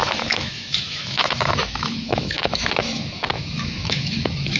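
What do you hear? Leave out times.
Close-up eating sounds of spicy instant noodles.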